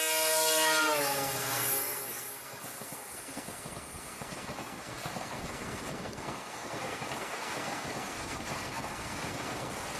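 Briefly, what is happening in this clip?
WDP-4D diesel locomotive sounding its horn on approach.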